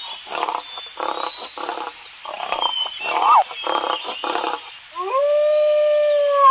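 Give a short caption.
A lion giving a rhythmic series of about nine short grunting roars.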